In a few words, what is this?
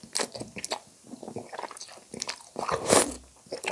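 eating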